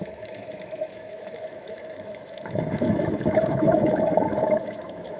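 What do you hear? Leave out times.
Scuba diver breathing on a regulator underwater.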